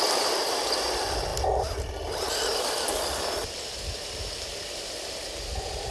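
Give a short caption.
Radio-controlled Taigen M41 Walker Bulldog tank driving over loose dirt: electric drive motors and gearboxes running with the scraping and rattling of the tracks.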